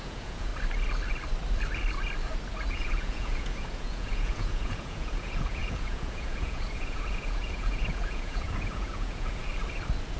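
Wind buffeting the camera microphone with a steady low rumble, over the splash and lap of sea water against a kayak hull, which comes in short clusters throughout.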